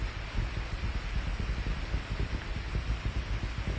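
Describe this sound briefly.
Saturn V rocket engines heard from afar during ascent: a continuous low rumble with a ragged, crackling texture.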